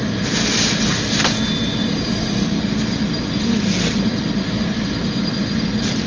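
Steady low hum of vehicle noise, with a few brief clicks and clatters.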